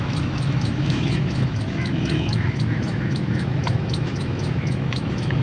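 A cricket chirping in a fast, even series, about three to four chirps a second, over a steady low hum. Two sharp clicks come about three and a half and four and a half seconds in as chainsaw parts are handled.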